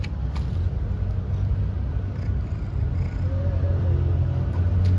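Tabby-and-white street cat purring while being stroked by hand, the purr growing louder near the end, with a short soft meow about three and a half seconds in.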